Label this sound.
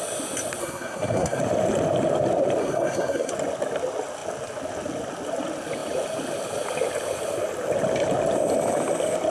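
bubbles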